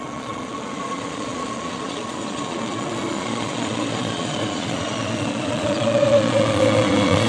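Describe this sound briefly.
Regio 2N electric multiple unit Z 55629/30 passing close by: its traction motors whine, falling in pitch as it slows into the station with some high squealing. After a cut, the whine climbs steadily in pitch as the train picks up speed, over running rail noise.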